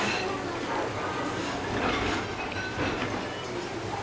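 A person chewing a mouthful of pan-fried gyoza, with a few short irregular mouth and tableware noises, over a steady low rumble of restaurant background noise.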